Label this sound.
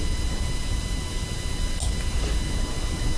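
computer mouse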